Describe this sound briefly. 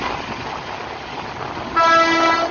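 Vehicle horn honking in four short, high blasts spread through, with one lower-pitched honk just before the third, over the steady wind and road noise of a motorcycle riding on a wet road.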